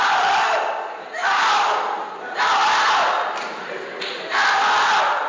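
A man shouting four loud cries, each about a second long, with short gaps between them.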